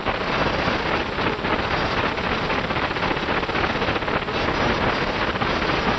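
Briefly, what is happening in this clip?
Loud, even rushing noise from a RunCam 2 action camera's built-in microphone in flight, masking the model's motors and propellers, with a thin steady high whine over it. The owner takes it for a hardware or firmware fault in the camera's audio.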